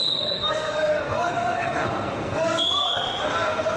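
Referee's whistle blown twice, a short steady blast just after the start and another about two and a half seconds in. The first restarts the bout. Shouting voices and chatter carry on underneath in a reverberant sports hall.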